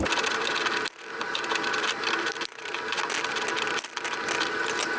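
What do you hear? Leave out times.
Worm-drive hose clamps on a fuel tank's filler hoses being tightened with a driving tool: a steady run of rapid, uneven mechanical clicks.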